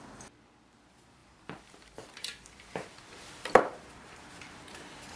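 A caulk tube with a copper extension tip being handled against a wall: scattered light clicks and taps, with one sharp knock about three and a half seconds in.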